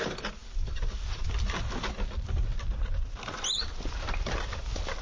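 Metal wheelbarrow being worked and pushed over paving stones: irregular scrapes, knocks and rattles over a steady low rumble. A brief run of high rising chirps about two-thirds of the way through.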